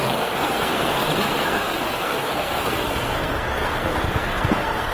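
Steady rushing of river whitewater rapids, with the hiss a little duller from about three and a half seconds in.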